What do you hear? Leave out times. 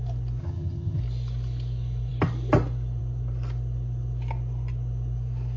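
Eggs in a stainless steel saucepan of water heating on a gas burner: small ticks and drips over a steady low hum.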